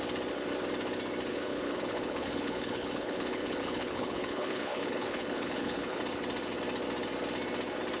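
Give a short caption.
Husqvarna 120 Mark II two-stroke chainsaw engine idling steadily while its T (idle speed) screw is turned with a screwdriver.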